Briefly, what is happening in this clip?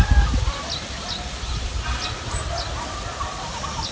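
Chickens calling faintly, a thin broken series of pitched clucks, with small high chirps now and then.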